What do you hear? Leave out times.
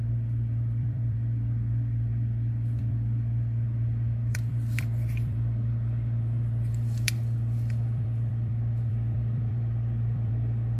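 Steady low hum of an electrical or mechanical device, unchanging throughout.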